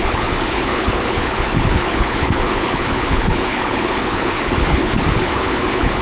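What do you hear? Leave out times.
Steady whir of an electric room fan, with a few soft knocks.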